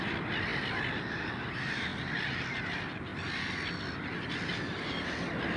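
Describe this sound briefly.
A large flock of black-headed gulls calling over one another in a continuous din, crowding in to be fed.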